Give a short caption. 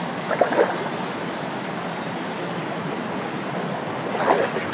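Rushing water of a shallow rocky forest stream, a steady noise that grows slightly fainter, with scattered short knocks and crackles throughout.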